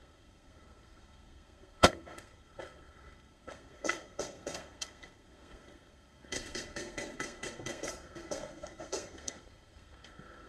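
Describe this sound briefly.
Airsoft guns firing.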